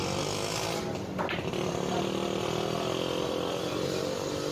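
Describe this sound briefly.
A small petrol engine running steadily.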